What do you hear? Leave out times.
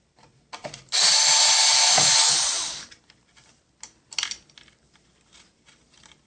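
Ryobi power drill-driver backing out the screws that hold a circuit board.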